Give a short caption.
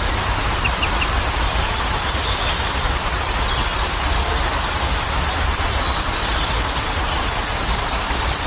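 Outdoor ambience: a steady hiss with a low rumble underneath and faint, short, high bird chirps now and then.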